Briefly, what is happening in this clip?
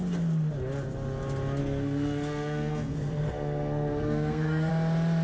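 Drift car's engine at high revs, heard from inside the cockpit.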